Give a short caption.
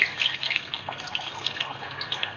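Bedmi puri deep-frying in hot mustard oil.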